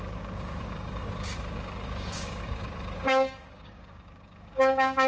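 A Scania heavy truck's diesel engine runs steadily, then drops off about three seconds in as a truck horn gives one short toot. About a second and a half later the horn gives three quick toots.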